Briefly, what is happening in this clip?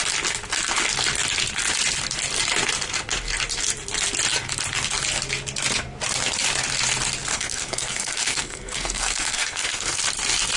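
Plastic biscuit wrappers crinkling as hands pick up, squeeze and turn the packets over: a near-continuous crackle with a few short pauses.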